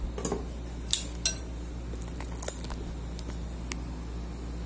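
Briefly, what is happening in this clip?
A metal spoon clinking and scraping against a ceramic plate in irregular taps as butter and grated cheese are stirred together in it.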